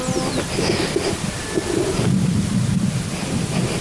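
Wind buffeting an outdoor microphone: a loud, uneven low rumble that grows stronger about one and a half seconds in. A brief pitched hum-like sound sits just at the start.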